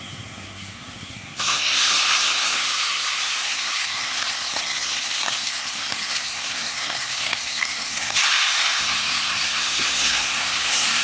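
Marinated chicken pieces sizzling as they deep-fry in hot oil in a metal wok, with a few faint clicks of a spatula. The sizzle starts suddenly about one and a half seconds in, grows louder about eight and a half seconds in, and cuts off suddenly near the end.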